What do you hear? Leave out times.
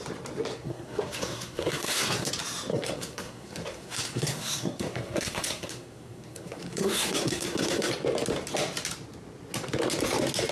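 A small curly-coated dog's claws clicking irregularly on a hardwood floor as it trots and turns about.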